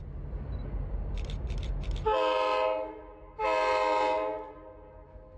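Diesel locomotive air horn sounding two blasts of about a second each, the second a little longer, over the low rumble of the approaching train.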